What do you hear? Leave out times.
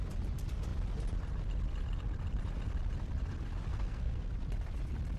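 Deep, steady earthquake rumble with scattered crackles and rattles.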